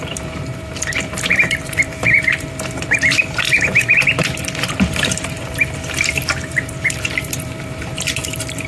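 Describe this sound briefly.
Ducklings peeping in clusters of short, high chirps, with light water splashes and drips as they paddle and dabble in a shallow tray of water.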